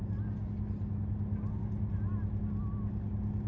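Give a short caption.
A boat's engine running steadily, a constant low hum.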